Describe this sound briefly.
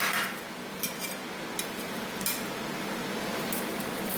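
Two metal spatulas chopping bitter gourd slices on a steel ice cream roll plate: rapid, irregular clacks of the blades striking the plate.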